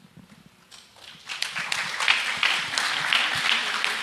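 Light, scattered applause from a small audience: a soft patter of clapping swells in about a second in, with a few individual sharp claps standing out.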